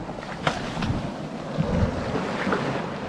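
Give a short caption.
Surf washing up the beach, with wind buffeting the microphone.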